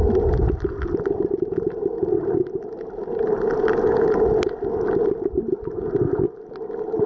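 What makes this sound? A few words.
underwater water noise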